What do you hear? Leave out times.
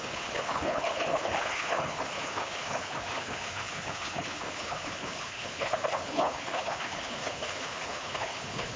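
High-pressure washer jet hissing steadily as it blasts mud off a tipper trailer's wheels and tyres, getting louder now and then as the spray hits the wheels up close.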